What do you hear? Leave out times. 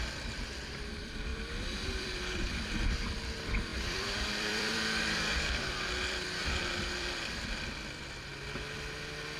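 Snowmobile engine running under load, its pitch rising and falling as the throttle works through deep snow, with a hiss of wind and spraying snow.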